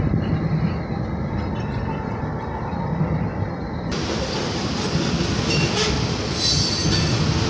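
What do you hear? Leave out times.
Norfolk Southern freight train passing close by.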